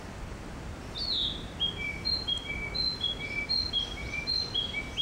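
Small songbird singing a long phrase of short, clear whistled notes at three alternating pitches, opening with a downward-slurred note about half a second in, over a faint steady hiss of woodland background noise.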